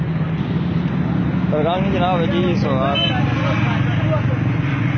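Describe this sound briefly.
Street traffic noise: a steady low engine hum from passing motor vehicles.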